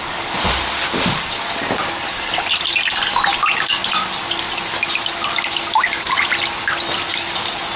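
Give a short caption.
Water dripping and splashing back into an enamel basin as a soaked beef fillet is lifted out of it, in three spells of drips and splashes.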